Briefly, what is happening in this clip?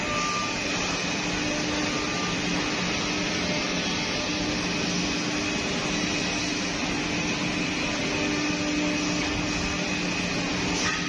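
Steady din of woodworking factory machinery, with CNC mortising machines and dust extraction running together: an even airy hiss over a steady high whine and a low hum, with a few faint knocks.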